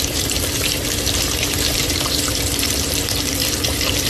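Chicken wings coated in crushed Flamin' Hot Cheetos deep-frying in a pan of hot oil: a steady sizzle thick with small crackles and pops. A faint steady hum runs underneath.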